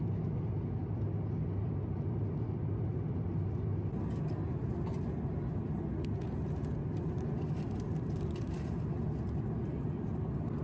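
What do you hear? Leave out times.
Steady cabin noise of an Airbus A350-1000 airliner in flight: an even, deep rush of air and engines.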